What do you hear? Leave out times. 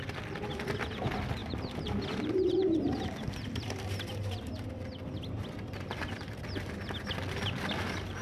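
Young chicks calling: many short high peeps over repeated softer, lower calls.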